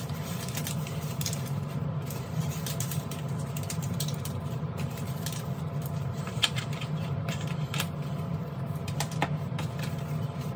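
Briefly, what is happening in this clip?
A cardboard keyboard-kit box being opened and its parts unpacked by hand: cardboard sliding and rustling, with scattered light clicks and taps as flat plates, a circuit board and small bags are set down on a desk. A steady low hum runs underneath.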